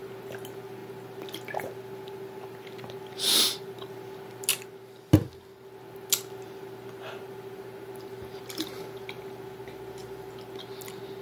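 Wet mouth and throat sounds of a red drink being poured from a plastic bottle straight into an open mouth and swallowed. There is a short rushing burst of noise about three and a half seconds in, then a few sharp clicks and knocks, the loudest about five seconds in, over a faint steady hum.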